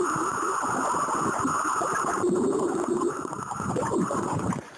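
Muffled water sloshing and gurgling around a camera moving through pool water. The sound changes abruptly a little over two seconds in and turns quieter near the end.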